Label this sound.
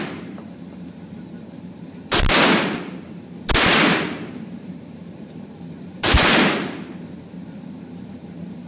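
gunshot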